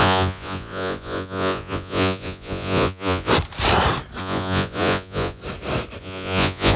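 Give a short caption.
Scandi-grind knife blade shaving thin curls off a wooden stick while carving a feather stick.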